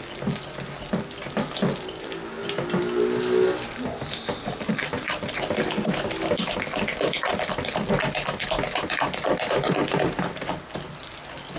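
Hand whisk beating cake batter in a glass mixing bowl: quick clicks of the whisk against the glass with wet slapping of the batter, busier from about four seconds in.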